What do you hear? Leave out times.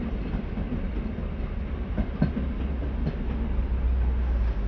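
Train running away down the line: a steady rail rumble with scattered clacks from the wheels over the rail joints.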